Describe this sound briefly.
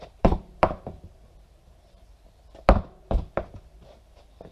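A truck tire on its alloy wheel bounced on a concrete floor.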